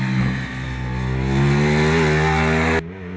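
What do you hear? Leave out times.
Ducati 899 Panigale's Superquadro V-twin engine revving hard, its pitch climbing and dropping again and again as it accelerates and shifts, with the sound changing suddenly at several edits.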